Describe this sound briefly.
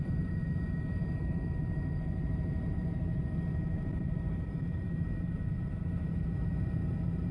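Helicopter engine and rotor running steadily, heard from inside the cabin: a loud, even low drone with several steady high whining tones over it.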